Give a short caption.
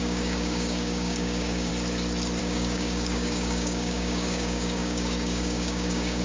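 Aquarium filter running: water steadily splashing and trickling into the tank over a constant low motor hum.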